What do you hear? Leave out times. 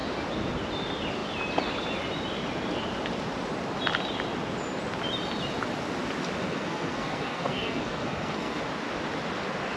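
Woodland ambience: a steady rustle of leaves and outdoor noise with short bird chirps now and then.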